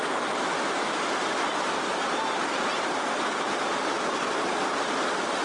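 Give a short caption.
Steady rushing of whitewater rapids in an artificial slalom channel.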